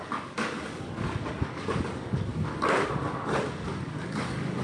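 Yellow plastic fish crates knocking and clattering as they are handled and stacked, with irregular thuds, the loudest about three seconds in. A steady engine hum comes up near the end.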